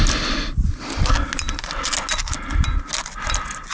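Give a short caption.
Metal climbing gear on a climber's harness, carabiners and cams, clinking and jangling in many short, irregular clinks as the climber moves, with a few low thumps.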